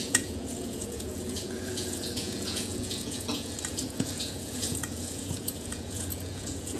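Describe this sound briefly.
Boiled potatoes being squashed and mashed by hand in a steel bowl, with a few sharp clicks of fingers against the steel now and then over a steady background hum.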